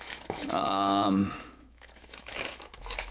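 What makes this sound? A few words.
plastic bag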